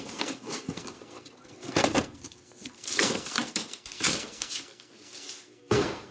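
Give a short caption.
Cardboard case and sealed trading-card boxes being handled: irregular scraping and rustling of cardboard.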